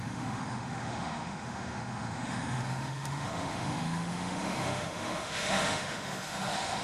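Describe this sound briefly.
BMW M57 straight-six turbodiesel in a Land Rover, heard from inside the cab while driving: the engine note climbs and drops several times as it pulls through the six-speed gearbox over steady road noise.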